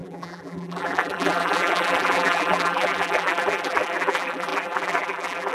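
Audience applauding, starting about a second in and quickly building to full clapping that holds steady.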